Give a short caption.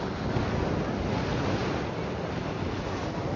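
Steady wind buffeting the microphone over the wash of waves on open water.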